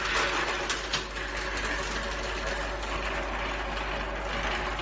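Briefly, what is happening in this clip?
Automatic billet feed line of an induction forging machine running: a dense, steady mechanical noise with scattered clicks of metal billets.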